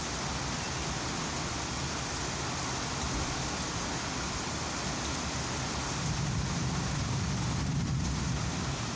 Soundscapes > Nature
STORM-Samsung Galaxy Smartphone, CU Rainshower, Thunder Rumble, Then Booms Nicholas Judy TDC
A rainshower with thunder rumbles, then one thunder boom.
rainshower, thunder, boom, rumble